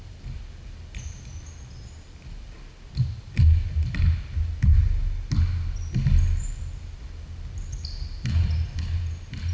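Basketball bouncing on a hardwood gym floor, with a run of dribbles about half a second apart in the middle and a few more near the end. Short high sneaker squeaks on the hardwood come in between.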